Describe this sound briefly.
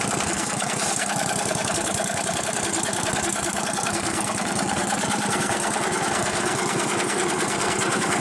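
A 10 hp cast-iron Briggs & Stratton single-cylinder engine running steadily, rattling around on the table it is set on.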